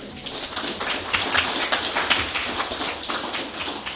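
Small audience applauding, the clapping swelling about half a second in and thinning out near the end.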